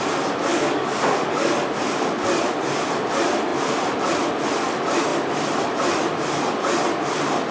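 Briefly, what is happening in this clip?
Focus Alpha-Jet A2 UV printer running a rotary print on a mug in its mug jig: a steady mechanical whirr and hiss with a faint fast regular pulse running through it.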